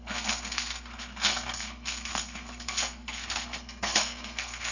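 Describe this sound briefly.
Dense crackling and rattling handling noise in three long stretches.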